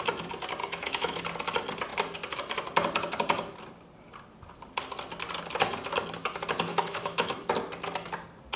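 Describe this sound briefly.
Typing on an IQUNIX L80 mechanical keyboard with stock Cherry MX Blue switches.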